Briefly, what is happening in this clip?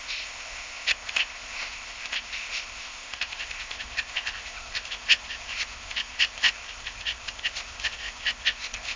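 TWSBI ECO fountain pen with an extra-fine nib scratching across 75 g paper, writing Japanese characters in quick, faint strokes.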